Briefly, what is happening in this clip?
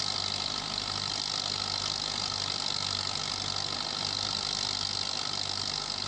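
Belarus 510 tractor's diesel engine running steadily under heavy load, powering a threshing machine, with the thresher's drum and fan whirring constantly over the engine's pulsing exhaust note.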